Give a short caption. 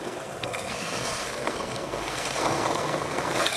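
Skateboard wheels rolling loudly over rough asphalt, broken by several sharp clacks of the board popping and landing.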